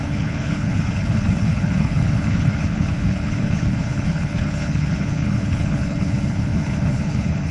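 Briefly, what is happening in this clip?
Ski boat's engine running steadily at towing speed, with wind and water rush.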